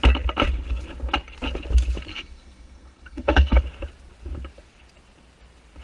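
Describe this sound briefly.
Handling noise from a gun-mounted action camera as the airsoft rifle is carried through brush: irregular bursts of rumbling bumps and leaves rustling against it, with a few sharp knocks.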